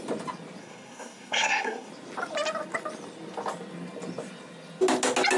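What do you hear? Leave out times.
A cat meowing several times in short, separate calls that bend in pitch.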